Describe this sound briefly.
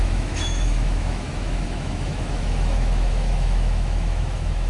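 Truck's diesel engine running as it drives slowly off a ferry ramp, heard from inside the cab as a steady low rumble.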